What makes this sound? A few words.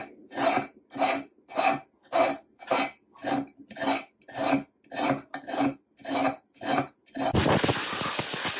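file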